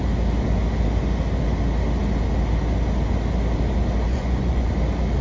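Steady low rumble and hiss of a car driving slowly, about 40 to 50 km/h, on a snow-covered road, heard inside the cabin, with strong wind blowing outside.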